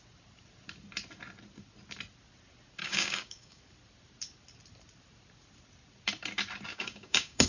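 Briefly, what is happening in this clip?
Plastic LEGO bricks clicking and clattering as pieces are picked up and pressed together on a baseplate, in irregular small clicks with short quiet gaps.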